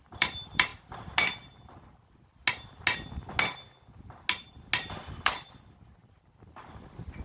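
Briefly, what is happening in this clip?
A hand hammer striking the steel shaft of a 5 kg demolition hammer's gear and barrel assembly.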